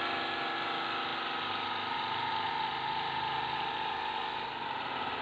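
Electric table fan motor, its blade removed, running with a loud, rough rasping noise over a steady hum, typical of worn shaft bearings. About four and a half seconds in, the hum drops away and the sound starts to fade.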